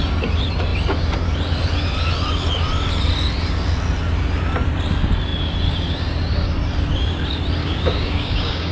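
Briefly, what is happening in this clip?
Electric radio-controlled Euro Truck race cars driving laps: the whine of their motors and gears rising and falling in pitch as they speed up and slow down for the corners, several overlapping, over a steady low rumble.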